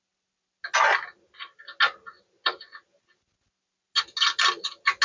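Small metal clicks and ticks from a threaded coax cable plug being screwed onto the transmitter's antenna socket by hand. A few single clicks come first, then a quick run of clicks near the end.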